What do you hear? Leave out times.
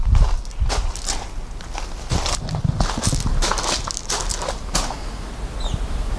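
Footsteps crunching on loose gravel in an irregular series, over a low wind rumble on the microphone.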